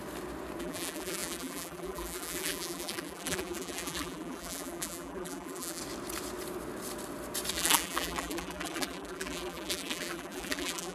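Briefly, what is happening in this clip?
Thin metallic foil leaf sheets and paper crinkling as they are handled and laid down, in faint irregular crackles with a couple of louder snaps. A faint steady hum runs underneath.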